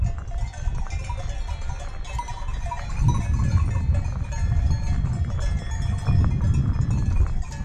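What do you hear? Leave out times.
Many cowbells clanking and ringing unevenly, their tones overlapping.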